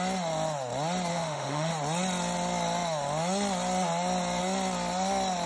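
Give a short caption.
Chainsaw at full throttle ripping lengthwise along a large log.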